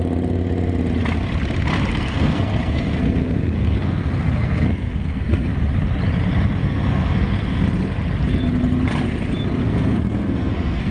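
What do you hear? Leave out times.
Several cruiser motorcycle engines idling and pulling away at low revs.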